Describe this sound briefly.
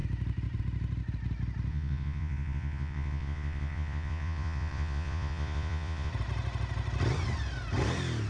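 Honda RC51's 999 cc V-twin engine idling steadily through a Yoshimura slip-on exhaust.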